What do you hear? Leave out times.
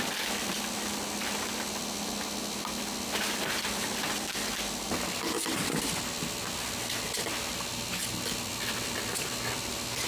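Six-week-old Maltese puppies scrabbling and pattering about on floor sheeting and in a cardboard box: scattered light clicks, scratches and rustles.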